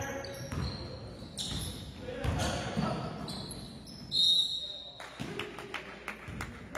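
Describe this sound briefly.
Basketball game in an echoing gym: a ball bouncing on the hardwood floor among the thuds of play, with spectators' voices and calls and a few short high squeaks.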